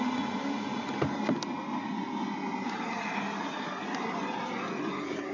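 A car running, heard from inside the cabin as a steady rumble, with two sharp clicks about a second in.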